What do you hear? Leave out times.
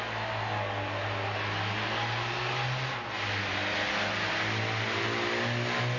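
Holden Monaro engine running steadily at raised revs.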